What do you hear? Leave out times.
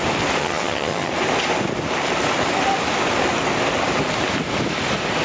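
Heavy thunderstorm downpour, a steady loud rush of falling rain, with strong gusts of wind buffeting the microphone.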